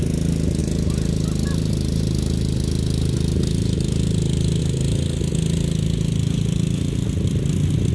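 Riding lawn mower engine running steadily as it tows a stripped car across a lawn on a strap, easing slightly toward the end. A few short bird chirps come right at the start.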